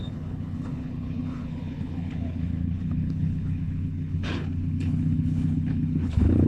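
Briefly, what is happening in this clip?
Pickup truck's swapped-in 2RZ four-cylinder engine revving hard under load.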